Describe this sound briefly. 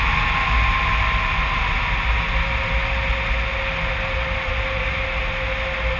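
Airflow rushing over the camera microphone on an RC glider in flight, slowly fading as the plane loses speed, with faint whining tones that slide down in pitch.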